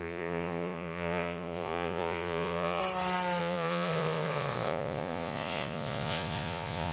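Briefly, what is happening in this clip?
MXS aerobatic monoplane's piston engine and propeller making a low, fast pass.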